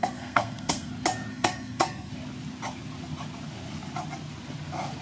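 A cleaver chopping cooked sea snail meat on a wooden chopping board: six sharp chops, about three a second, then a few lighter, scattered knocks.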